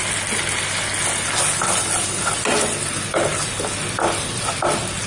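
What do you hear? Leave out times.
Wooden spatula stirring chicken pieces through a thick masala gravy in a non-stick pan over a steady sizzle.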